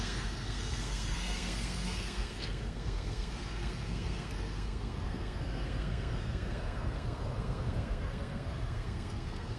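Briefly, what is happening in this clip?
Car road noise heard from inside the cabin while driving on wet pavement: a steady low rumble with tyre hiss.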